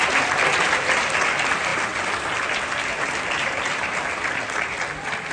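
Audience applauding, loudest at first and easing off slightly.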